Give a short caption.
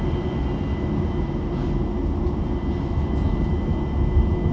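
Inside a Bombardier Class 378 electric multiple unit running between stations: a steady rumble of the wheels on the rail, with a constant high whine and a few faint clicks.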